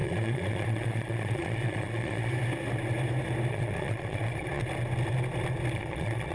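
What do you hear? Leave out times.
Legends race car's Yamaha 1250 cc four-cylinder motorcycle engine running hard at racing speed, loud and steady inside the cockpit.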